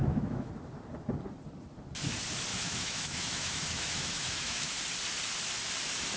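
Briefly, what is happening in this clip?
Thunderstorm at night: low rolling thunder.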